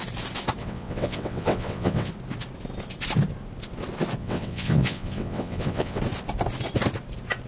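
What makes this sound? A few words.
handling noise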